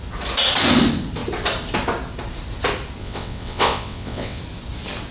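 Rummaging through tools while searching for a socket extension: a loud clatter about a second in, then a few light knocks and clicks.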